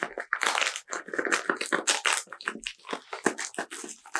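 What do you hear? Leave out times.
Plastic bubble wrap crinkling and crackling as it is handled and unwrapped from a package: a dense run of sharp, irregular crackles.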